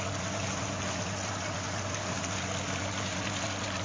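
The engine of a 26-foot motorboat running steadily underway: an even low drone with water and wind hiss over it.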